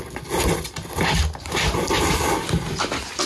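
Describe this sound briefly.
Kittens scrambling on and in cardboard boxes: scattered, irregular light taps, scratches and rustles of paws and claws on cardboard.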